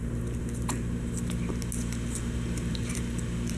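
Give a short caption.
A merle Chihuahua gnawing a knotted rawhide bone: scattered sharp clicks and crunches of teeth on the hide, a few louder than the rest, over a steady low hum.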